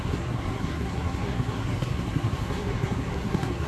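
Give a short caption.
A steady low engine rumble, like a motor idling, runs without a break.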